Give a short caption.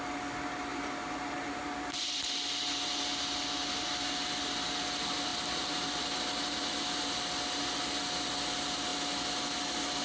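TIG welding arc on 304 stainless steel at about 100 amps. After a sharp click.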